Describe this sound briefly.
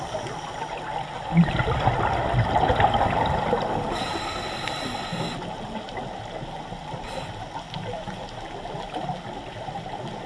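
Scuba diver breathing through a regulator underwater: a few slow breaths, each a short hiss on the inhale and a gurgling surge of exhaust bubbles on the exhale, over a steady underwater hiss.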